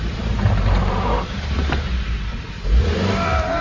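Hyundai hatchback's engine revving under load as the car claws up a steep, rocky dirt track, the low engine note swelling and dipping. A voice-like sound rises near the end.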